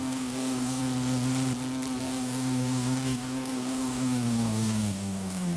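Carpenter bee (Xylocopa) buzzing steadily, a rich buzz with many overtones. From a little after four seconds in, the buzz is digitally pitched down and its tone slides steadily lower.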